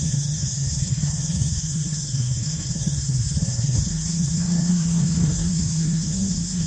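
Steady outdoor ambience: an even, high-pitched insect chorus over a low steady hum, with a few faint short calls.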